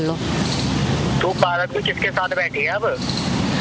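Road traffic noise, a motor vehicle passing, with a voice heard over it for a moment in the middle.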